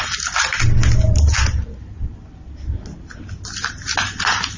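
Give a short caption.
Hands tearing open a green capsicum and pulling out its seed core on a plastic cutting board: crisp, irregular tearing and snapping of the pepper flesh.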